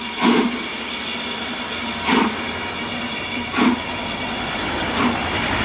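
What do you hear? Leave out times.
BR Standard Class 4 4-6-0 steam locomotive no. 75029 getting a train under way.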